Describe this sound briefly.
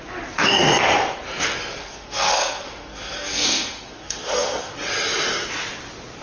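A man's hard, forceful breathing while straining to bend a steel adjustable wrench by hand.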